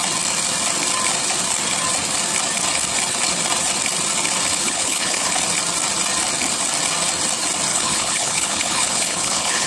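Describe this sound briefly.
A 600 g batch of green coffee beans tumbling in the rotating steel drum of a 3 kg Mill City coffee roaster. It makes a continuous dense rattle of beans sliding and clattering against the drum and the door, over the steady run of the roaster's machinery.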